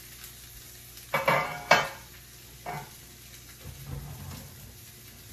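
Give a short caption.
Chicken sizzling as it fries in a pan on the stove, a steady frying hiss, with scattered sharp knocks and clicks of a utensil against the pan and dishes.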